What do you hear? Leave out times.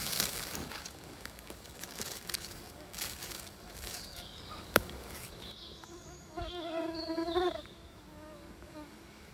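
Dry leaves, pine needles and twigs rustle and crackle in repeated bursts as porcini mushrooms are pulled up from the forest floor.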